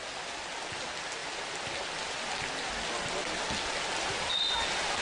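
Heavy rain pouring down, a steady hiss that slowly grows louder, with a brief high squeak about three-quarters of the way through.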